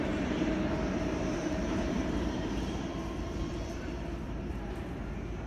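R160 subway train pulling away down the tunnel. Its rumble and hum fade steadily as it recedes.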